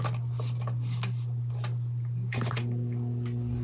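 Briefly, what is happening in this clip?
Scattered clicks and knocks from handling a Lasko B20201 box fan, over a steady low hum.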